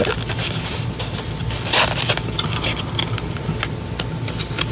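Trading cards being thumbed through by hand, the card stock sliding and flicking against itself in a few soft, irregular rustles, with a couple of light clicks about four seconds in.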